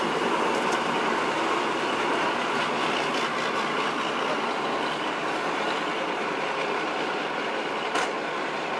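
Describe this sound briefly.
Western class diesel-hydraulic locomotive D1013 'Western Ranger', its twin Maybach V12 diesel engines running steadily as it moves slowly along the track.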